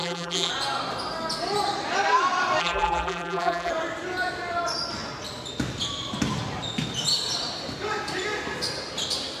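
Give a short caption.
Basketball being dribbled on a hardwood gym floor, with sneakers squeaking and players and spectators calling out indistinctly, all echoing in a large gymnasium.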